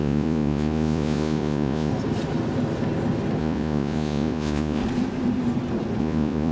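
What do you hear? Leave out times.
Steady engine and road noise heard inside a moving car's cabin.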